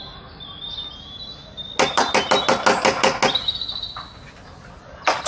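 Knocking on a heavy studded wooden door: a quick run of about nine knocks, then a short burst of three more about two seconds later.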